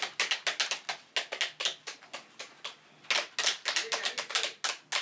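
Rapid, irregular smacks and taps of several people working pomegranates by hand, breaking the fruit and knocking the seeds out into basins, with a short pause about halfway through.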